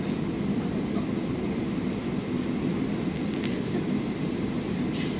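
Steady low rumble inside the cabin of a Boeing 777-300ER taxiing, its GE90-115B engines at low taxi power.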